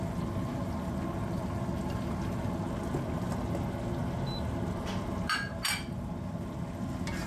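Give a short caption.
Meat frying in a nonstick wok, sizzling steadily as it is stirred with a slotted spatula.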